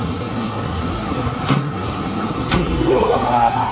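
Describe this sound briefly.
Steady plant-room machinery hum with a few steady tones.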